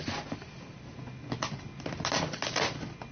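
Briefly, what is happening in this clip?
Packing tape being peeled and ripped off a cardboard shipping box in a string of sharp, irregular rips.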